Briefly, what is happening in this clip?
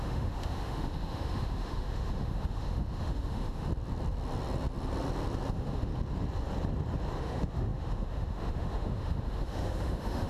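Steady rush of wind on the microphone of a camera riding on a road bike, mixed with city traffic noise from cars and motorbikes.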